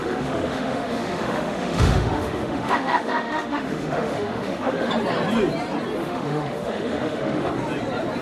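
Crowd chatter: many people talking at once in a busy room, with one clearer voice about three seconds in. A single low thump about two seconds in is the loudest sound.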